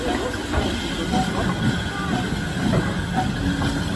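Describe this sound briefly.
Passenger coaches rolling slowly past, their steel wheels knocking and clicking over the rail joints over a steady rumble.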